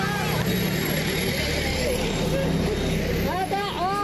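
Several women's voices talking over one another in a small gathering, with a steady low rumble underneath; a loud voice starts up again near the end.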